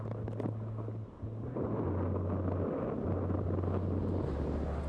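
Heavy surf rushing and wind buffeting a waterproof microphone in the water: a loud, even roar that drops away briefly about one and a half seconds in and then comes back louder. A low steady hum sits underneath and steps to a new pitch every second or so.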